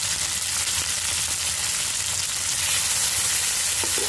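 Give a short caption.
A few light clicks and knocks.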